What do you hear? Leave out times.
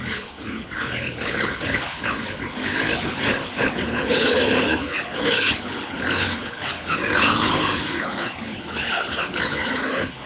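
A pen of domestic pigs grunting and oinking at feeding time, many animals at once in a continuous, overlapping clamour as they jostle for feed.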